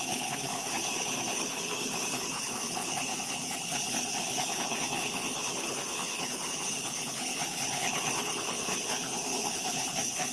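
Steady hiss of a handheld butane torch being passed over wet acrylic pour paint to burst the surface bubbles.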